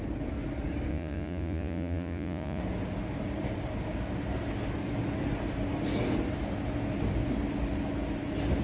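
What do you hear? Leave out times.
Steady ambience of a large airport terminal hall: a constant mechanical hum over low rumble.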